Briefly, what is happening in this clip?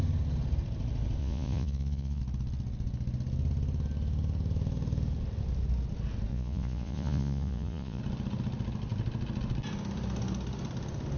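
Amazonas 1600 motorcycle's air-cooled Volkswagen 1600 boxer four-cylinder engine running, at idle and with the bike under way, with a deep, steady note.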